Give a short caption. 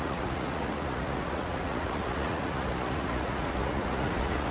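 Steady wash of sea surf on a rocky shore.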